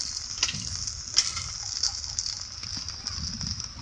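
Jute-leaf fritters (pat shak bora) shallow-frying in oil in an iron karai: a steady sizzle with a few sharp pops in the first two seconds. The fritters are nearly done.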